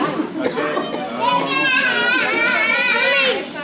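Children's high-pitched voices talking and calling out, with one long, wavering high voice from about one and a half seconds in until near the end.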